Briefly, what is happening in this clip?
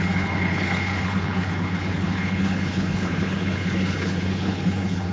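Dewulf RA3060 self-propelled potato harvester at work lifting potatoes, its 310 hp Deutz six-cylinder diesel running as a steady low drone, with two steady whining tones from the machinery above it and a few faint ticks.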